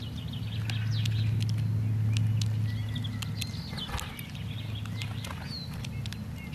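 Common blackbird foraging on gravel, with scattered sharp clicks and ticks from its pecking, one louder knock about four seconds in. Short chirps of small birds sound over a steady low hum.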